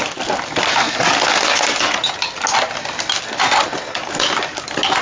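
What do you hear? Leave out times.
The layered screen of an LG LCD monitor cracking and crinkling as a cut-out section is pried and bent away by hand: a dense run of sharp snaps and crackles.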